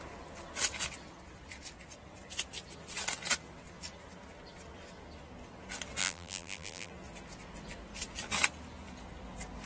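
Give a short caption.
Prairie dogs gnawing on puffed-rice crackers (ppeongtwigi): faint, crisp crunches and snaps that come in irregular little clusters, with short pauses between bites. A low steady hum sits underneath.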